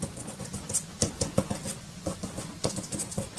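Soft pastel stick dabbing and scratching on black pastel paper in quick, irregular little taps, with one sharper tap near the end.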